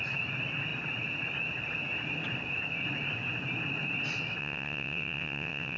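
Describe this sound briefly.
A dense chorus of frogs calling, heard as a steady, high-pitched trilling.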